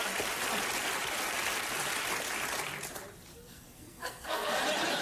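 Studio audience laughing and applauding. The sound drops away about three seconds in and comes back about a second later.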